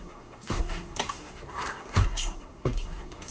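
Chopsticks clicking and knocking against a plastic takeout tray while dumplings are picked up: several short, irregular clacks, some with a dull thump.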